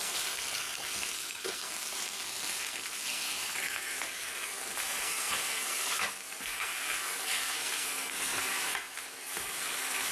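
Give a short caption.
Baby back ribs sizzling loudly as they sear in hot oil in a cast iron skillet.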